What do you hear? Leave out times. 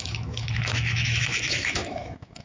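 A domestic cat eating dry kibble: irregular crunching and clicks.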